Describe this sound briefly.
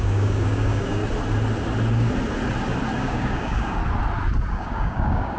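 Road traffic: a motor vehicle running close by.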